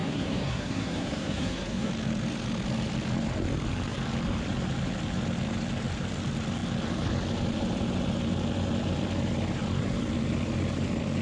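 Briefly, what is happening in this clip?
Pressure-washer surface cleaner spraying the roof tiles, a loud steady hiss of water jets over a steady mechanical hum.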